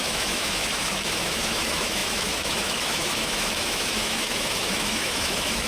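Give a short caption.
Stream water running steadily: an even, unbroken rushing hiss that is strongest in the upper range.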